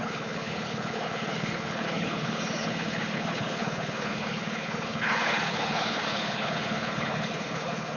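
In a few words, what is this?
sprayer engine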